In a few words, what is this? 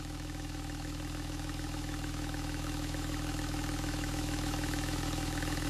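car engine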